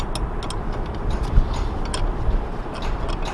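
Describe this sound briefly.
Small metal bolts, nuts and washers clicking and clinking as they are handled and finger-tightened on a cast iron pump housing, in scattered clusters of ticks.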